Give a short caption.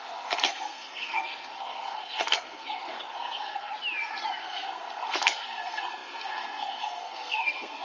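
Birds calling in the bush.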